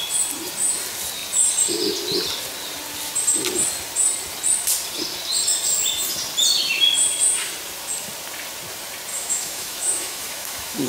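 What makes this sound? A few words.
bird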